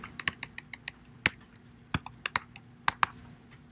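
Computer keyboard being typed on in a quick, irregular run of key clicks that stops a little after three seconds in.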